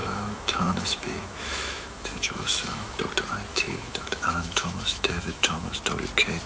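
A man muttering under his breath while he reads, with scattered soft clicks and rustles of thin directory pages being leafed through.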